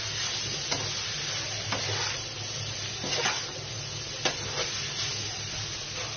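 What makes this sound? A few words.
stir-frying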